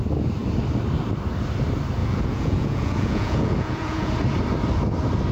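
Boeing 787-8 Dreamliner's turbofan engines running at taxi power as the jet rolls past, a steady noise with a faint whine.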